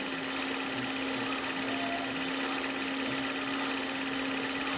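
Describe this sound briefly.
Cine film projector running: a steady mechanical whirr with a constant hum.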